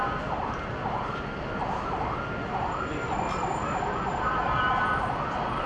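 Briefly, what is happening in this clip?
Emergency vehicle siren in a fast yelp.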